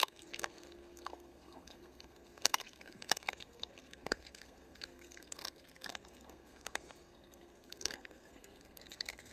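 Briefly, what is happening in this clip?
Shiba Inu chewing a boiled chicken carcass, with irregular sharp crunches as the bones crack between its teeth.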